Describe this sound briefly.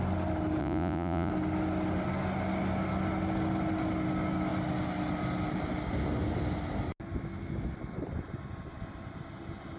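Krone Big X 630 self-propelled forage harvester chopping grass at full work, its engine and chopper running with a steady hum of several tones, together with the tractor pulling the trailer alongside.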